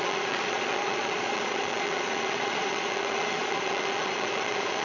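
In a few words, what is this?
testing machine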